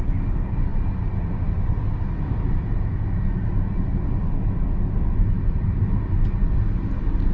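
Steady running noise of a moving Intercity passenger carriage, heard from inside a compartment: an even low rumble with a faint steady whine over it.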